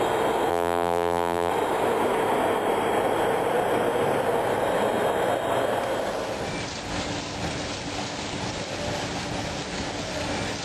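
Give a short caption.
Glass bottle factory machinery running: a loud, steady noise with a constant low hum.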